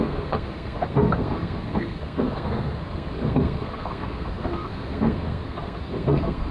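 Steady low wind and sea noise in an open fishing boat, with irregular light knocks and clicks from hands handling a caught fish and fishing line.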